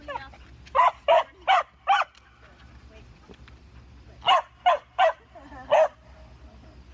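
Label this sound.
dog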